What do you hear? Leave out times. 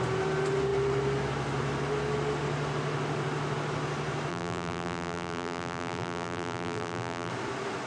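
Inside a moving city bus: steady engine and road noise.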